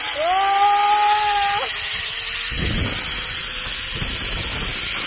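Zip-line trolley running along the steel cable: a steady high hiss, with a whine that rises and holds for about a second and a half near the start.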